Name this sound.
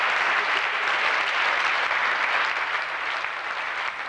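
audience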